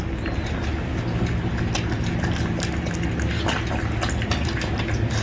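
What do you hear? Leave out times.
Small dog eating wet rice porridge from a plastic bowl: faint, irregular wet lapping and clicking sounds.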